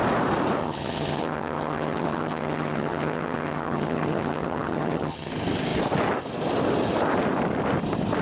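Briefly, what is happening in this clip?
Baja mini bike's small engine running at speed, mixed with wind rushing over the helmet camera's microphone.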